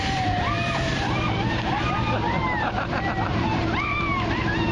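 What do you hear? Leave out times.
Motor vehicle engine running steadily while driving along a road, with people's voices talking over it.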